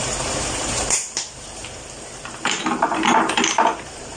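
Parsley being shaken and crumbled into a simmering seafood sauce: a run of small dry crackles and taps. It comes after a faint hiss that ends with a sharp click about a second in.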